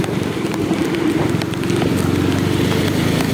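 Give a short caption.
Motorbike engine running on the move, heard from the pillion seat with wind rush on the microphone.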